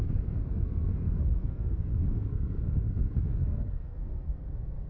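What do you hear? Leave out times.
Honda Deauville V-twin motorcycle riding along: a steady engine rumble mixed with rushing wind noise on the microphone.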